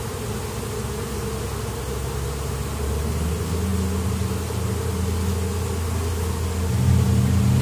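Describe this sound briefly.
Honeybees buzzing close by.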